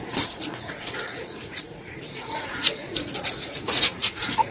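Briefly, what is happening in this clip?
Cloth rustling and soft scratchy clicks as a baby's clothes are pulled on and adjusted.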